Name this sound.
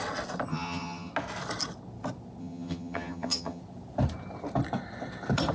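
tea cups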